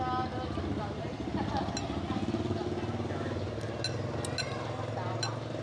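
A metal spoon clinking against a ceramic bowl as noodles are stirred: several sharp clinks, mostly in the second half. Underneath is the steady drone of a motorbike engine running.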